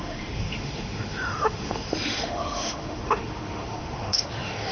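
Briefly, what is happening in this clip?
Young Light Sussex chickens giving scattered faint, short calls while pecking around a feeder, with a few sharp clicks.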